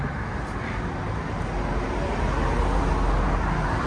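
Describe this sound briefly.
City street traffic: cars driving past in slow swells of tyre and engine noise.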